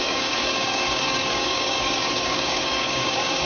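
Arno electric stand mixer running steadily with its wire whisk beating egg yolks into whipped egg whites and brown sugar for a sponge-cake batter: an even motor whine that begins to wind down right at the end.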